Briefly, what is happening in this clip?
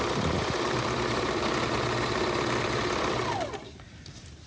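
Serger (overlock sewing machine) running at a steady speed, stitching the side seam of a bag.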